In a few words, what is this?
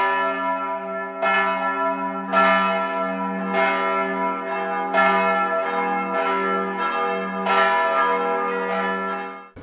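church bell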